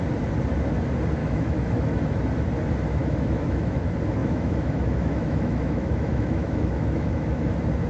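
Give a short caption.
Steady road and engine noise inside a vehicle cruising on a wet highway, with low rumble and tyre hiss at an even level.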